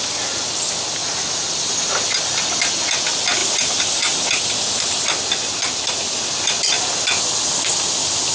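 Light hammer taps on a steel driveshaft yoke held in a bench vise, to free up a newly installed U-joint that is binding tight. About sixteen quick, sharp taps at an uneven pace begin about two seconds in and stop near the end.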